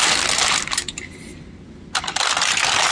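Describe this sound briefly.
Aluminium foil crinkling as it is peeled open by hand, in four bursts of rustling with small clicks and handling noises between.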